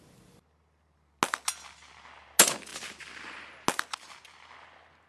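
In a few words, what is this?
rifle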